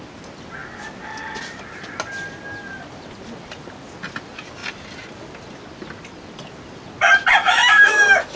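A rooster crowing loudly once, about seven seconds in, for about a second and a half. A fainter, more distant crow comes about half a second in.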